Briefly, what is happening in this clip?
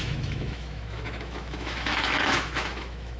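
Plastic bubble wrap crinkling and crackling as it is pulled off a cardboard box, in several bursts with small pops and clicks.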